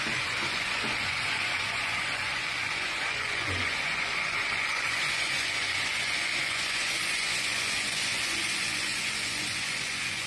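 Water poured into a hot wok of fried chicken wings and potatoes, hissing and sizzling loudly as it flashes to steam. The hiss swells to its loudest about midway and eases toward the end.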